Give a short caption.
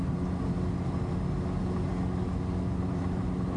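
Fiat 850 Sport Spider's small rear-mounted four-cylinder engine running at a steady speed as the car drives along.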